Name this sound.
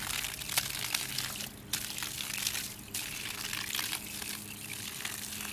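hose water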